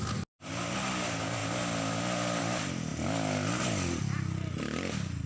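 Dirt bike engine revving hard on a climb, its pitch rising and falling with the throttle. The sound cuts out for an instant about half a second in.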